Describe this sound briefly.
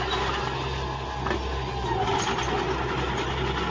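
Small crawler bulldozer's diesel engine running steadily as it pushes soil, mixed with a dump truck's engine.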